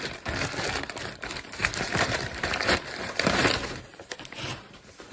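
Shipping package being cut open with a pocket knife and unwrapped: irregular crinkling, scraping and tearing of the packaging, thinning out near the end.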